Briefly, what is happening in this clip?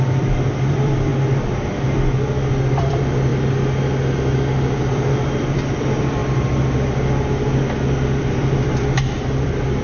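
Steady machine hum, even and unchanging.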